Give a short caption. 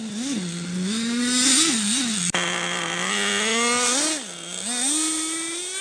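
Water-cooled nitro glow engine of a radio-controlled snowmobile revving up and down as it is driven, the pitch rising and falling with the throttle.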